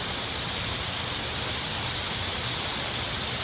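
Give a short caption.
Rain falling in a steady, even hiss.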